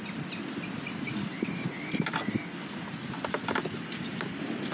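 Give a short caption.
A bike-rack strap hook being pushed and worked into the gap at the edge of a car's trunk lid: a few scattered sharp clicks and knocks.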